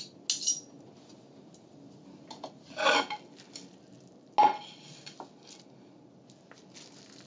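A fork and metal tongs scraping through roasted spaghetti squash flesh and clinking against a plate. There are a few short scrapes and one sharp clink a little past halfway, which is the loudest sound.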